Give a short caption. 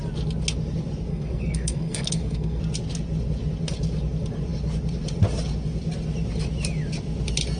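Steady low hum, with scattered sharp clicks and light metallic rattles throughout.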